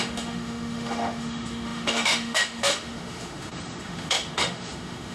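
Dishes clinking and clattering as a bowl is taken out from among others in a kitchen cabinet: scattered sharp knocks, a quick run of four about one and a half to two and a half seconds in and two more later.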